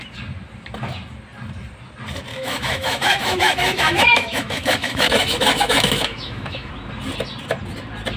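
Hand saw cutting through PVC pipe: quick back-and-forth strokes for about four seconds, starting a couple of seconds in, with scattered small knocks of handling around them.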